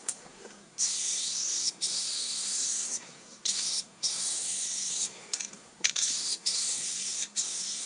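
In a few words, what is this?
spray paint can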